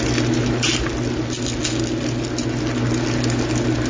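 Flatbread dough cooking on a dry, hot frying pan: light crackling with a few soft taps, over a steady low hum.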